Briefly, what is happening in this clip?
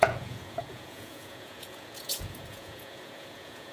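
Meat cleaver chopping through a whole roast chicken on a thick round wooden chopping block: about six sharp, unevenly spaced chops.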